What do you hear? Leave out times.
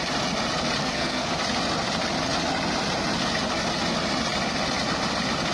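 Tractor engine running steadily as it drives a front-mounted reaper through standing wheat, with the steady rattle of the cutting mechanism mixed in.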